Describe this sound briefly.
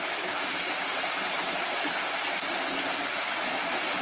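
Small waterfall: a thin cascade of water falling down a rock face, making a steady, even rushing hiss.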